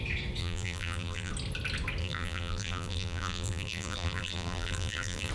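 Small tabletop water fountain trickling, with a quick run of irregular light drips falling onto stones.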